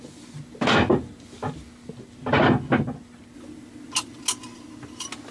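A metal engine oil dipstick being wiped with a rag and handled: two rustling, scraping strokes, then two light sharp clicks. A faint low steady hum comes in halfway through.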